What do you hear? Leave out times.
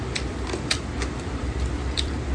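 Chopsticks clicking and scraping against a ceramic rice bowl in many short, irregular clicks, over a steady low hum.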